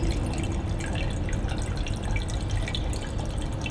different microphone position. an emergency car appears on the scene.
(geek note: SD702 audio technica BP4025)
Berlin, Germany, 15 March 2012